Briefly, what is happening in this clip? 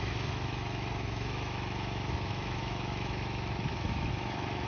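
Dragon PB1000 tracked mini dumper's small single-cylinder petrol engine running steadily as the machine drives and tips its skip, its note sagging and recovering a few times under load.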